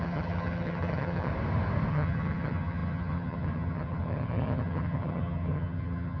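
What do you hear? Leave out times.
Marine AV-8B Harrier II jet running loud and steady in slow, gear-down flight. Its sound gradually loses its high hiss as the jet moves away.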